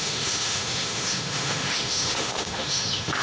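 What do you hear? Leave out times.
Small birds chirping on and off, many short high calls, with scattered short clicks and taps among them.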